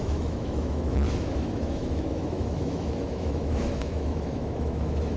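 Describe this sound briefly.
Prague funicular car running along its track, heard from inside the car: a loud steady low rumble with a few brief rattles or clicks scattered through it.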